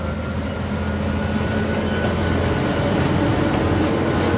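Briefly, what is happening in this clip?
Freight train passing close by behind two diesel locomotives.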